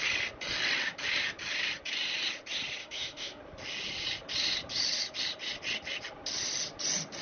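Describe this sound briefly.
Turning tool cutting a spinning wooden vase blank on a wood lathe: a continuous rough scraping hiss that flutters rapidly as the edge bites, with shavings flying off.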